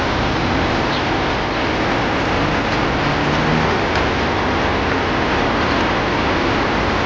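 Steady hiss-like background noise at an even level, with a few faint clicks.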